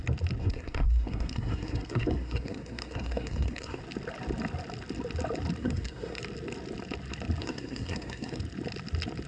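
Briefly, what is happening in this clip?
Underwater reef ambience, heard through an underwater microphone: irregular gurgling and sloshing water with low surges, plus many brief scattered clicks.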